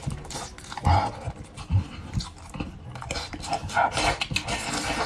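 A person eating close to the microphone: chewing and smacking on mouthfuls of braised beef and rice, with short breathy puffs of air between bites.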